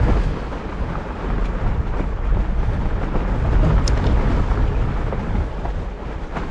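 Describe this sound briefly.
Riding noise from a Salsa Bear Grease fat bike on a snowy trail: a steady low rumble of wind on the microphone and tyres rolling over snow.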